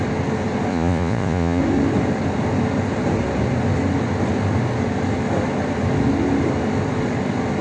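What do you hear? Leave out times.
Steady low rumble and hum of background room noise.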